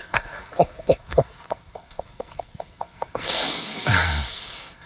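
A man breathing hard after being hit by rubber-ball less-lethal shotgun rounds. A few short breathy noises are followed, about three and a half seconds in, by a long breath blown out through the lips with a low falling groan.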